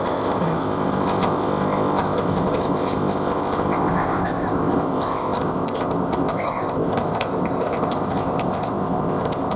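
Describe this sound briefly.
Cats eating from plastic trays: many small, quick chewing clicks over a steady background rumble with a faint low hum.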